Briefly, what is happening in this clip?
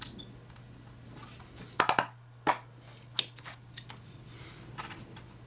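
Hand chisel paring into stained poplar: faint, scattered scraping and clicking of the blade against the wood.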